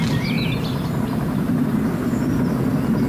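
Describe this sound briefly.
Small birds chirping many times over a steady low rumble.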